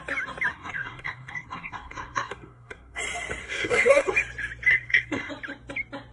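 People laughing on and off in short bursts, loudest about three and a half seconds in.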